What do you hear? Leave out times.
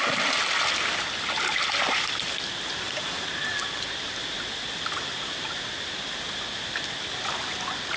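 Water splashing as young macaques swim and play in a shallow pool.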